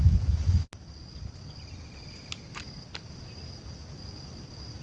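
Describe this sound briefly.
Outdoor nature sound: a steady high insect drone.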